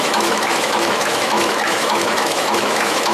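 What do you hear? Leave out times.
DXDC15A coffee bag packing machine running at production speed: a steady, fast mechanical clatter of many small clicks and rattles from its moving parts.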